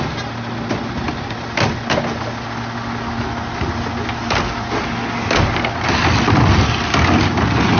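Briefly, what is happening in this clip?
Mack MRU garbage truck's engine running steadily behind its McNeilus rear-loader body while wheeled trash carts are tipped into the hopper, with repeated bangs and knocks of the carts against the hopper.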